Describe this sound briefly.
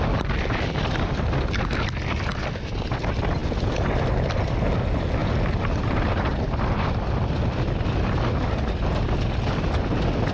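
Wind rushing over the microphone of a camera riding on a harness-racing sulky at speed, over a dense low rumble from the horse's hooves and the sulky wheels on the dirt track.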